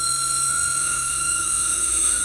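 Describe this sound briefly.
DJI Neo mini drone hovering, its small ducted propellers giving a steady high whine over a lower hum.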